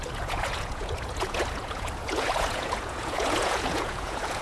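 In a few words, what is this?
lake water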